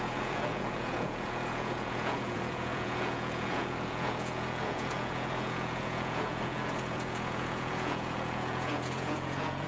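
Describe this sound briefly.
Lawn mower engine running steadily.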